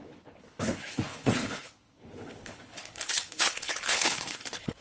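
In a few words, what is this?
card pack wrapper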